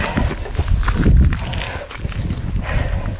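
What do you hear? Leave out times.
Footsteps of hiking shoes on bare, rough volcanic rock, an irregular run of scuffs and steps, with wind rumbling on the microphone.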